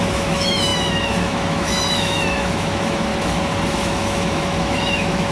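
Young tabby-and-white kitten meowing three times: two high-pitched meows falling in pitch about a second and two seconds in, then a short one near the end. A steady hum runs underneath.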